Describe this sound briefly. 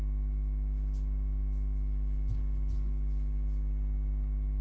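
Steady electrical mains hum with a stack of overtones, picked up by a webcam microphone.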